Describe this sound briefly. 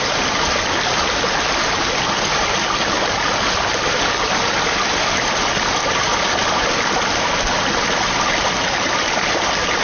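Small rocky woodland stream running over stones: a steady rush of flowing water.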